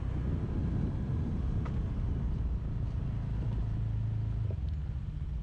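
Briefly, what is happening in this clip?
Motor scooter engine running with a steady low rumble, close to the scooter-mounted camera.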